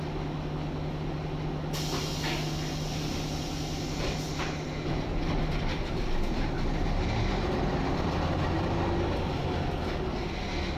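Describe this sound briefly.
Interior sound of a 1998 Jelcz 120M city bus with its WSK Mielec SWT 11/300/1 six-cylinder diesel and FPS Tczew four-speed gearbox.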